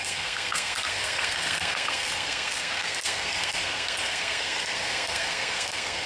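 Besan shev dough strands frying in hot oil: a steady sizzling hiss as the oil bubbles around the freshly pressed strands, with a few small pops in the first half.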